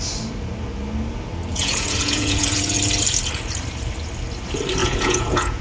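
Water rushing and gurgling through under-sink drain plumbing in two bursts, the first about two seconds in and the second near the end.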